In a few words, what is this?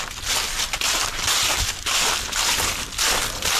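footsteps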